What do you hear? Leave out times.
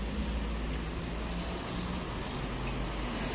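A car driving past close by, its engine and tyre noise over steady street noise.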